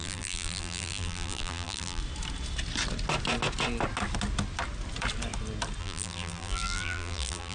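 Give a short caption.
Boiled eggs being shelled by hand: scattered small clicks and crackles of eggshell.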